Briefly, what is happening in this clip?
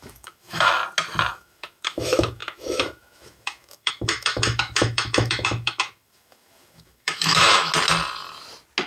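Unpowered Makita 9005B angle grinders being handled and their spindles turned by hand to see whether they spin. Scattered clicks and knocks.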